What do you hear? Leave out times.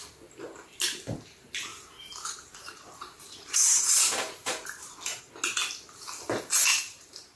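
Close-up eating sounds from a meal of fufu, stew and fried fish: irregular wet mouth smacks and chewing.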